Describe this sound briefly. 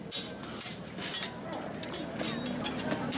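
Steel swords clashing in a choreographed stage fight.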